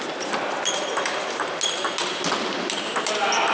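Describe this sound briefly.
Table tennis rally.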